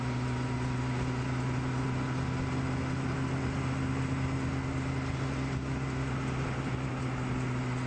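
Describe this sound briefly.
Honda CB1100SF X11's inline-four engine running at a steady cruise under way, over rushing wind noise.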